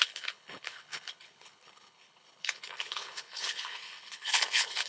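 Packaging crinkling and rustling as it is handled. There are a few small clicks at first and a short near-silent pause, then steadier rustling from about halfway.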